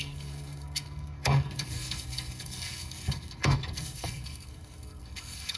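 A heavy cleaver chopping roast chicken on a thick wooden chopping block: two loud chops about two seconds apart, with a few lighter knocks around the second. A steady low hum runs underneath and fades after the first chop.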